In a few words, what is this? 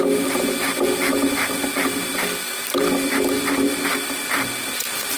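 flush cutters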